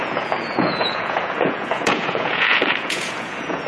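Fireworks going off: three sharp bangs about a second apart, with a falling whistle near the start and crackling between the bangs.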